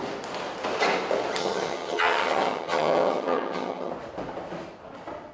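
Inflated latex balloons of a white balloon topiary rubbing and bumping against each other as it is handled, with a balloon weight worked into its base. There are several rubbing sounds, the loudest about two seconds in, then they fade out near the end.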